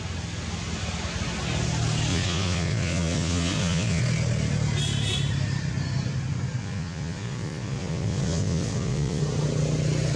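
A motor vehicle engine running with a steady low hum, growing louder over the first two seconds and then holding steady.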